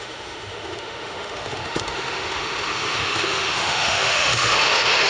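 International 4300 box truck's diesel engine running as the truck pulls forward, growing steadily louder, with a rushing noise building over the last couple of seconds.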